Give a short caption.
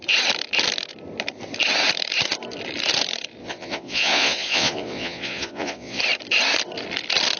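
Cordless Milwaukee Fuel impact wrench running the 19 mm axle shaft flange bolts down, in about ten short rattling bursts with brief pauses between them as it moves from bolt to bolt.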